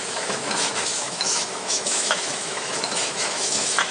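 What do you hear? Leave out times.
Ramune bottling line running: a steady hiss from the filling and sealing machinery, with frequent clinks of glass bottles knocking together as they move along the line.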